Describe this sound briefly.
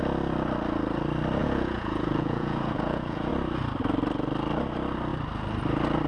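KTM EXC-F 350 enduro motorcycle's single-cylinder four-stroke engine running under constantly changing throttle while riding, pitch rising and falling, with a few short knocks along the way.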